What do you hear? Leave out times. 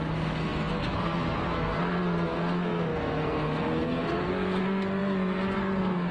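Race car's engine heard from on board, pulling hard and easing off again and again, its pitch rising and falling as it accelerates and slows.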